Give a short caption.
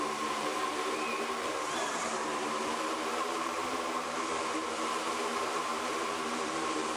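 Motorcycle engine running at high revs as a rider circles the vertical wooden wall of a Wall of Death drome.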